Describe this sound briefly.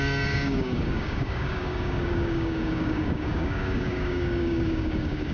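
A 2003 Aprilia MX125's single-cylinder two-stroke engine under riding load.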